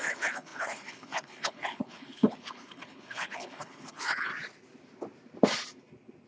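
Handling noises from painting by hand on a table: scattered soft rustles and small taps, with one sharper knock about a second before the end.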